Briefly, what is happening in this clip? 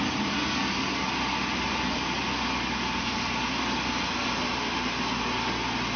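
Sawmill machinery running steadily, a loud continuous motor and saw noise with no breaks.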